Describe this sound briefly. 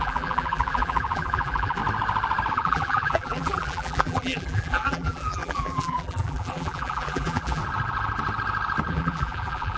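Police car siren sounding a rapid warble.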